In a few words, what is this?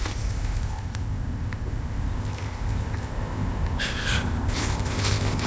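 trowel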